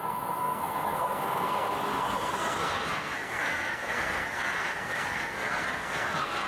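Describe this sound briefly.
Amtrak Acela Express high-speed electric trainset passing at speed. A steady high tone comes with its approach.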